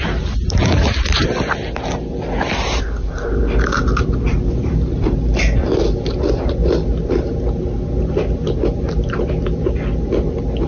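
A person chewing and crunching close to the microphone: faint, scattered crunches and clicks, with one louder burst about half a second in.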